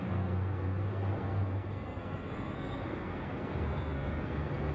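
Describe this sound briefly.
Scania 164 580's V8 diesel engine running under load with a steady deep drone.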